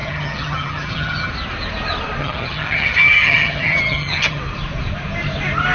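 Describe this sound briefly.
Roosters crowing and chickens clucking among other bird calls.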